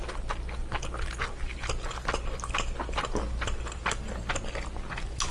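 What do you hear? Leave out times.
Close-miked chewing of spaghetti and meatball in tomato sauce: many soft, wet mouth clicks and smacks in an uneven stream.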